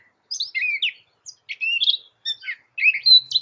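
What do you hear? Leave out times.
Gray catbird singing: a few faint scattered notes.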